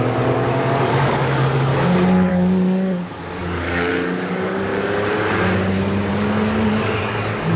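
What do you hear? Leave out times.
Several Porsche sports cars accelerating past one after another, their engine notes rising through the revs and dropping back at gear changes.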